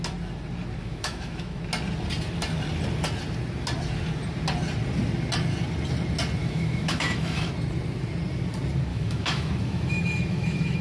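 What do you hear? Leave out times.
Metal spatulas striking and scraping a large flat iron griddle (tawa) as brain masala taka tak is chopped and turned, over the sizzle of frying food.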